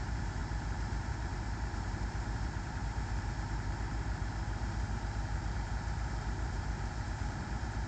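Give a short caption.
John Deere tractor engine running steadily, driving the grain cart's auger as it unloads corn.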